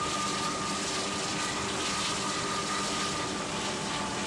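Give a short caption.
Steady drone of an aircraft engine, with a high whine on top that drops out briefly a few times.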